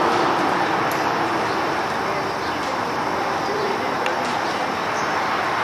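Steady background noise with a sharp click about four seconds in.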